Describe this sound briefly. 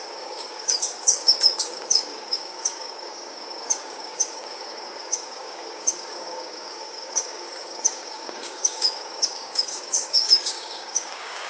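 Tropical forest ambience.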